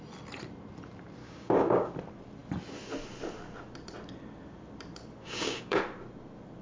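A man sipping a hot drink from a ceramic mug, with soft breaths and small handling knocks; the loudest is a short knock about one and a half seconds in, and another sharp knock comes about five and a half seconds in.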